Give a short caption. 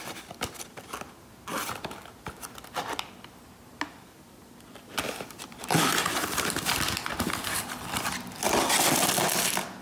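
Packaging of Milka Minis Choco Cake handled with light clicks.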